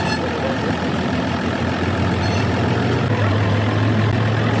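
An engine running steadily at idle, a constant low hum that swells a little past the middle. A couple of faint light metallic clinks come through, one right at the start and one about halfway.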